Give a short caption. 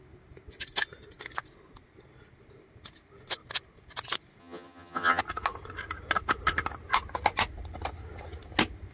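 Hands unpacking and handling a small plastic desktop vacuum cleaner: scattered sharp clicks and snaps of the plastic housing.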